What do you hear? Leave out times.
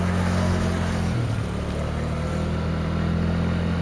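Motorcycle engine running while the bike is ridden along a road.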